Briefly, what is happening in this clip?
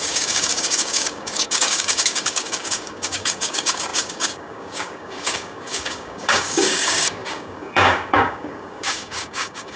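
A head of cabbage shredded on a handheld slicer: a long run of quick, repeated rasping strokes.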